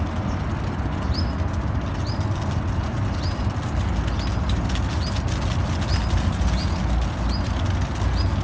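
Wind blowing, heard as a steady low rumble with faint crackles. Over it a small bird gives a short, high chirp about once a second, starting about a second in.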